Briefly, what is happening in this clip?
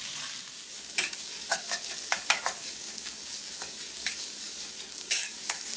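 Minced pork sizzling in hot oil in a wok as it is stir-fried with pounded chilli and garlic, with a metal spatula scraping and knocking against the pan at irregular moments.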